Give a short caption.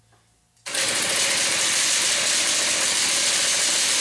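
An old moped's small two-stroke engine on a cold start.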